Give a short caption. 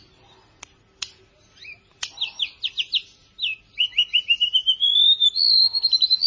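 Golden-bellied gerygone (remetuk laut) singing: phrases of high, thin whistled notes, some as runs of quick falling notes and others as longer slurred glides rising and falling in pitch, with brief pauses between phrases.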